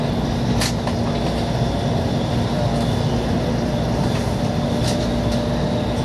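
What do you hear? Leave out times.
Steady running noise inside a moving Shinkansen car: an even low rumble with a faint steady hum.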